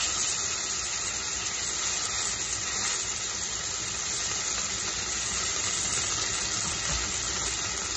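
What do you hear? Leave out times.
Salmon fillet sizzling in hot oil in a cast-iron skillet, with a steady crackle of fine pops.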